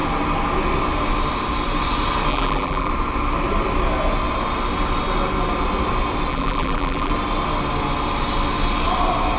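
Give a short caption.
Steady whine of a micro quadcopter's small electric motors, several tones held at a constant pitch over a constant hiss.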